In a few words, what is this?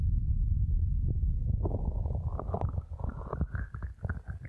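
blowing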